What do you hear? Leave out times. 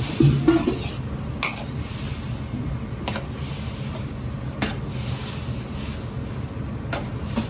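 Diced eggplant cooking in a carbon-steel wok over a gas burner, with a steady rushing noise under it and a metal ladle clattering and scraping against the wok.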